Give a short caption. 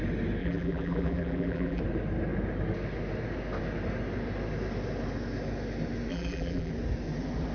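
Heavy-duty tow truck's diesel engine running steadily.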